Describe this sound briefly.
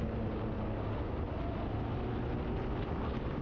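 Hillman Imp's rear-mounted four-cylinder engine running steadily as the car drives along, with road noise.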